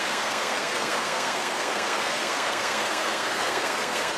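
Water pouring and splashing into concrete koi ponds from inflow pipes: a steady rushing noise.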